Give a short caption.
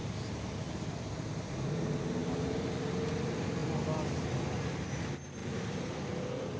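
Cars driving past through a city intersection.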